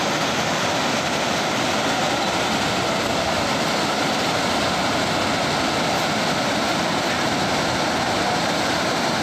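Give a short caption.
River water rushing steadily over boulders and a stepped rock cascade, an even, unbroken rush of white water.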